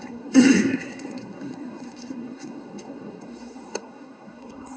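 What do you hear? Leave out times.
Small handling sounds of a tobacco pipe and a metal pipe tool being worked by hand.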